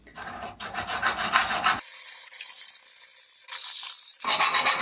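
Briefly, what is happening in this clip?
Workshop handling noises: sandpaper and paper rubbing and rustling against an aluminium tube, with scattered sharp clicks and taps, and stretches of steady rasping or scraping.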